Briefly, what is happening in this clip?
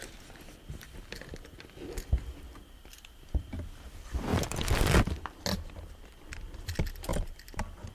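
Scattered light clicks, knocks and scrapes of someone moving and handling things among debris and litter.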